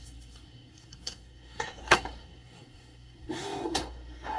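Plastic phone tripod mount clamps clicking and knocking as they are handled and set down on a wooden desk. There are a few sharp clicks, the loudest about two seconds in, then two short scrapes near the end.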